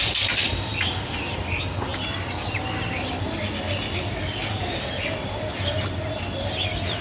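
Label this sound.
bird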